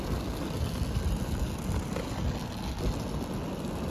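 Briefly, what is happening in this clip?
Wind buffeting a phone microphone while inline skating on asphalt, over the steady rumble of skate wheels rolling on the road surface.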